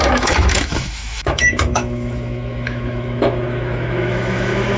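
A few clicks and knocks, then short high beeps, then a microwave oven running with a steady low electrical hum.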